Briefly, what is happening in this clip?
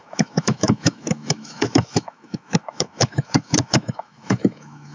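Computer keyboard typing.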